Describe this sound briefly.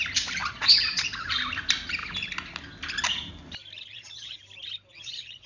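Pet budgies chirping and warbling in high, rapid notes, with sharp clicks among them.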